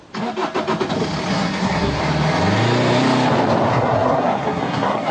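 A car door shuts with a single thump. About a second later a BMW saloon's engine starts and the car pulls away over gravel, the engine revving up as it accelerates and the tyres crunching on the stones, then slowly fading as it drives off.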